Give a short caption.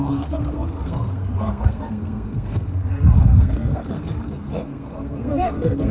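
Players' shouts and calls during a small-sided football match on artificial turf, with scattered sharp knocks of the ball being kicked.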